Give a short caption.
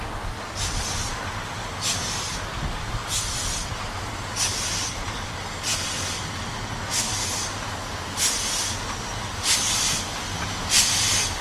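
Steam locomotive No. 29 approaching slowly.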